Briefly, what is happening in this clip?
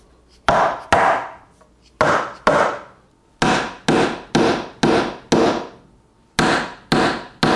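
Mallet blows on a solid ash workbench frame, knocking the mortise-and-tenon joints of the stretchers and legs home.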